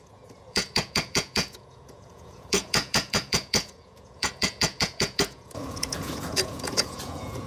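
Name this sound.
hammer and chisel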